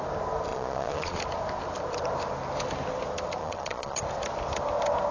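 Rapid, irregular ticking taps, about five a second for a few seconds, of a small bird pecking at seed at a hanging bird feeder, with a couple of faint high peeps, over a steady low outdoor hum.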